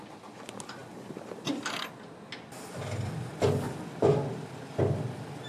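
A hook-lift truck's arm hooking a black steel heat-storage container. Three heavy metal clanks come in the second half over a steady mechanical running noise, after lighter clicks and knocks from a duct fitting being fastened.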